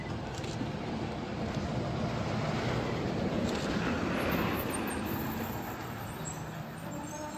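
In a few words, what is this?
vehicle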